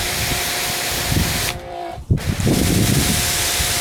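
A jet of water sprayed onto a waxed, painted car hood makes a steady hiss that breaks off briefly about halfway and then starts again. The spray is rinsing the test panel to see whether each wax coating still sheds water.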